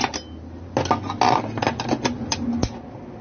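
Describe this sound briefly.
Handling noise: a run of sharp clicks, knocks and scrapes of hard objects and a metal amplifier case being handled on a bench.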